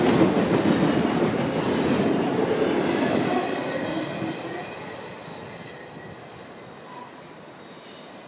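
Union Pacific double-stack container freight train passing: steel wheels running on the rails, with a faint wheel squeal. The sound fades steadily from about three and a half seconds in as the train moves away.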